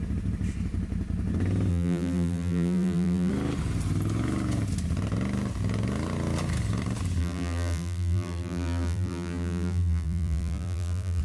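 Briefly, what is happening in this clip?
Can-Am ATV engine running in low gear while crawling over boulders, revving up and down again and again as the throttle is worked.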